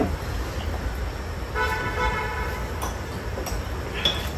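Chopsticks and spoons clicking against bowls and dishes at a meal. Around the middle, one steady horn-like tone sounds for just under a second.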